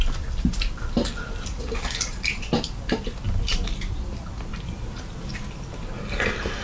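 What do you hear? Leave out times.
Cooked eggshells cracking and crackling as eggs are peeled by hand close to the microphone, with shell pieces clicking on a ceramic plate. Sharp cracks come irregularly throughout, with a couple of longer crackly stretches.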